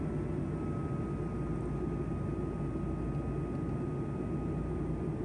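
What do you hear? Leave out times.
Steady cabin noise of a Boeing 757-200 in flight, heard inside the cabin beside the wing: a constant engine drone and airflow.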